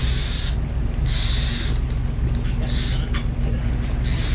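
Boat engine running steadily, a low hum, with four short high-pitched hissing bursts spread through it.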